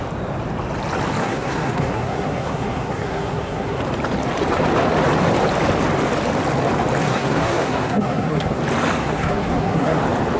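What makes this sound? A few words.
ocean waves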